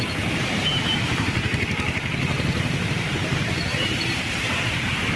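Road traffic in heavy rain: cars, auto-rickshaws and motorcycles driving along a wet, waterlogged road, with a steady wash of rain and tyre spray. A few brief, faint high beeps come through it.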